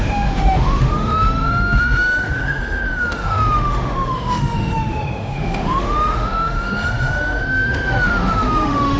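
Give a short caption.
Police car siren heard from inside the cruiser, over engine and road noise.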